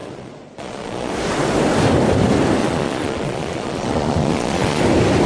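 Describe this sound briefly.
Ocean waves washing, a steady rushing sound laid over the footage.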